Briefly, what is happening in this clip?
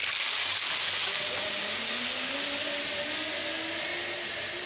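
Sharp metal clicks of a zip-line trolley and carabiners being clipped onto the cable.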